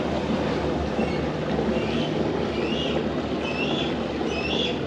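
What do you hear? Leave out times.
Steady rumble of a small motorboat running past on calm water.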